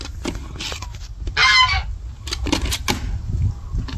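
A rooster gives one short squawk about halfway through. Around it are a few light clicks and a steady low rumble.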